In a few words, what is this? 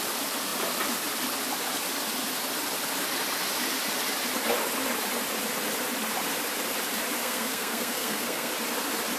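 stream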